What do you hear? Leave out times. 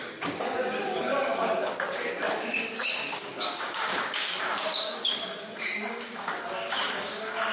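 Table tennis ball clicking back and forth off bats and the table through several doubles rallies, short sharp ticks at a quick, uneven pace with brief gaps between points.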